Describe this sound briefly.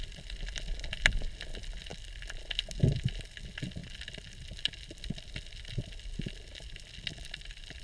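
Underwater reef sound through a camera housing.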